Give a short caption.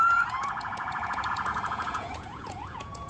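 Police car sirens.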